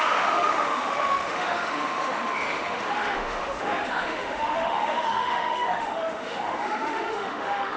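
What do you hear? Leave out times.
Boxing crowd shouting and cheering at a knockdown.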